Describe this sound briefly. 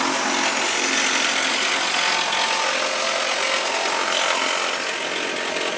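OO gauge model Class 156 multiple unit running along the track: the small electric motor whirring and the wheels rolling on the rails, a steady sound that grows gradually fainter.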